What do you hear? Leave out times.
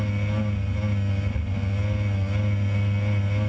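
Honda FL400 Pilot off-road buggy's single-cylinder four-stroke engine running under way, heard from the driver's seat.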